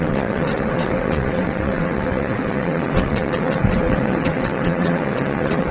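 Fiber laser marking machine engraving aluminium pigeon leg rings: a steady fan hum with a constant tone, and short high-pitched hissing pulses about three or four a second that stop for a second or so before starting again.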